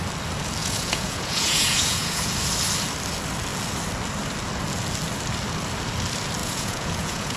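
Wood campfire burning: a steady hiss with a few faint crackles, and a louder stretch of hissing lasting about a second and a half, about two seconds in.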